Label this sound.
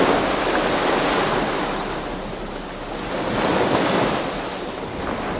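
sea waves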